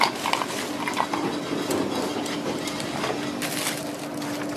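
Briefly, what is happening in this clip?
Restaurant kitchen work: scattered clinks and knocks of dishes, utensils and wooden surfaces being handled, over a steady hum.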